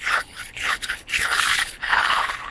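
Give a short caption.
Steel hand trowel scraping across the surface of a setting concrete slab in a series of sweeping strokes. This is the final finishing pass, smoothing out fuzz and rough spots.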